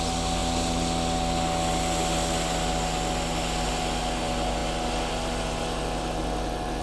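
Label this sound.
outboard motor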